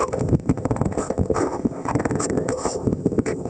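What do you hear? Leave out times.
Underwater sound among spinner dolphins.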